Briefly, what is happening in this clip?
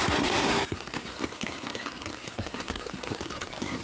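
Pouring rain falling steadily.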